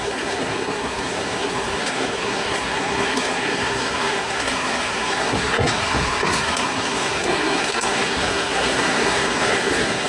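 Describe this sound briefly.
Kimchi and pork sizzling steadily in a frying pan as they are stir-fried with wooden chopsticks, with scattered sharp clicks of the chopsticks against the pan.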